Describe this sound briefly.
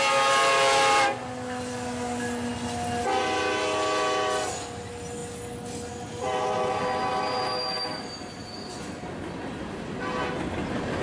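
Norfolk Southern diesel locomotive's multi-chime air horn sounding a long series of long and short blasts.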